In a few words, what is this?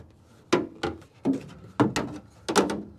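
handling noise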